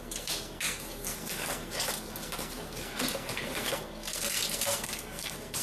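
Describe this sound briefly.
Kitchen handling sounds: a string of light clicks and knocks as items are picked up and set down.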